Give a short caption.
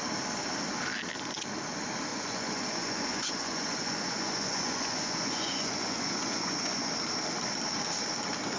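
Cassette gas stove burner hissing steadily under a small pot of bubbling water.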